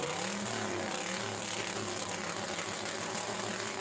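Custom car's engine revving hard as it shoots flames from its exhaust, the revs swelling up once near the start and then held high.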